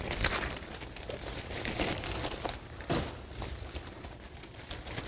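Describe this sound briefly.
Nylon tent rain fly rustling and crinkling as it is handled, with short rasps of Velcro tabs being pulled open and wrapped around the tent poles.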